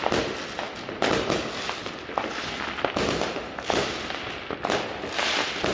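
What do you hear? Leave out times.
Fireworks bursting overhead: a dense, continuous run of bangs and crackles, many close together.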